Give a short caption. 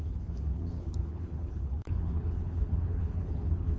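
Wind buffeting the microphone: a gusting low rumble, with a few faint ticks.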